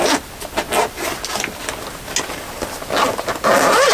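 Zipper of a padded guitar gig bag being pulled open in a run of short zips, louder near the end.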